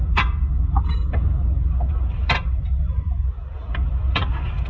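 Scattered sharp metal clinks and knocks as a drive shaft's splined end is handled and worked into the wheel hub, the loudest about two and a half seconds in, over a steady low hum.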